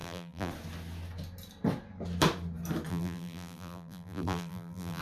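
A cardboard parcel being opened by hand: scattered sharp crackles and rustles of cardboard, about half a dozen, over a low steady hum.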